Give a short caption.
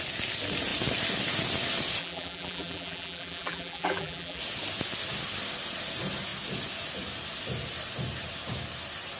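Chopped tomato and ginger sizzling loudly in hot oil in a kadai, stirred with a metal spatula that scrapes against the pan a few times.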